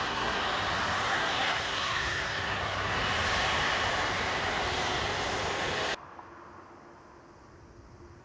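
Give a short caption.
Airbus A330-200's Rolls-Royce Trent 700 jet engines running loud and steady with a high whine as the airliner moves past at close range on the ground.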